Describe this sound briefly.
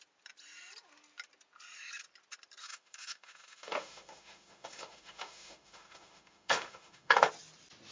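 Clicks, taps and rubbing as wooden cabinet panels are handled and fitted together.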